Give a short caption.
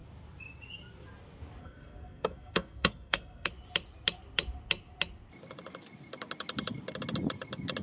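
Hammer tapping a wooden wedge into the eye of a hatchet head.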